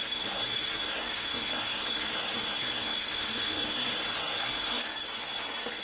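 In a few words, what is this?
machine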